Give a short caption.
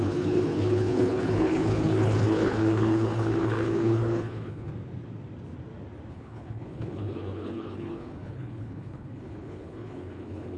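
Street traffic.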